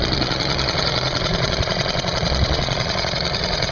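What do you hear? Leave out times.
British Seagull 40 single-cylinder two-stroke outboard motor running steadily with its propeller churning water in a test tank.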